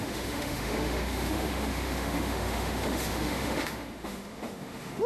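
Engine idling steadily, easing off about four seconds in. Near the end, a loud, high call starts, rising sharply and then slowly falling.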